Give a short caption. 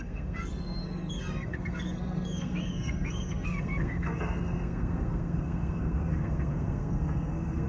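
Industrial yard ambience.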